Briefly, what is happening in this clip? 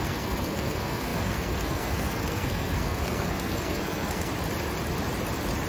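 Steady rushing hiss of a hot spring venting steam and water among rocks.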